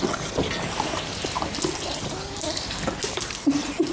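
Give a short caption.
Pony drinking from a garden hose held to its lips: faint slurping and sucking with water dripping and splashing.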